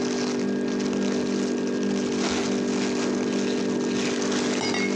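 Thin plastic gloves crinkling as they squeeze and dab a dye-soaked paper towel wrapped around an egg, over a steady low hum of several tones, with a couple of sharp clicks near the end.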